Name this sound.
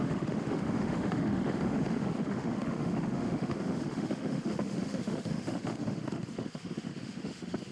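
car wind noise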